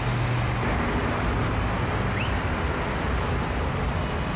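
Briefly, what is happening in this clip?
Electric tram running along its track past the camera, amid steady road-traffic noise from cars and buses.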